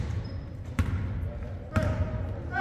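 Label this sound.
basketball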